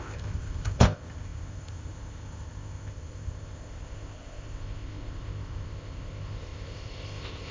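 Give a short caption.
Bobcat E19 mini excavator's diesel engine running steadily under hydraulic load while digging and loading soil.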